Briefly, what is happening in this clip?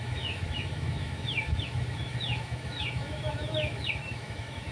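Chickens peeping, a quick run of short high falling peeps that goes on throughout, over a low steady hum.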